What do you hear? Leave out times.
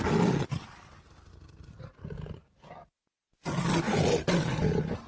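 Leopard calling.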